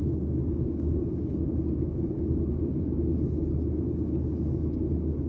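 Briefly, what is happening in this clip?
Steady low rumble of a Boeing 737-800 in flight, its CFM56-7B jet engines and the rushing air heard through the cabin from a window seat by the wing. A few faint clicks sound over it.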